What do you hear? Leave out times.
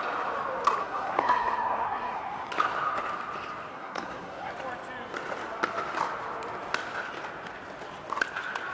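Pickleball paddles striking plastic balls: sharp, irregular pops from several courts at once, over the voices of players talking.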